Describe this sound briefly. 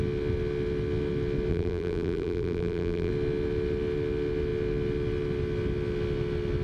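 Taotao Zummer scooter's small four-stroke engine running at steady cruising revs, giving an even drone with no change in pitch. Wind rumbles on the microphone beneath it.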